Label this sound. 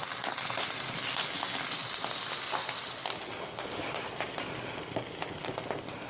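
frying food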